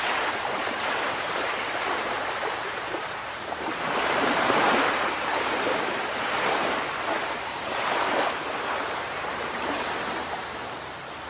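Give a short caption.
Water rushing and washing along the hulls of a moving catamaran, mixed with wind, heard from on board.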